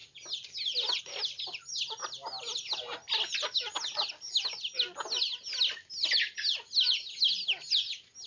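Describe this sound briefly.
Chicks peeping rapidly and without a break, with hens clucking and beaks tapping as the flock pecks grain off hard ground.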